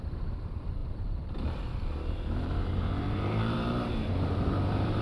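Honda XRE 300's single-cylinder engine accelerating hard, its pitch climbing as the revs rise, then holding at speed.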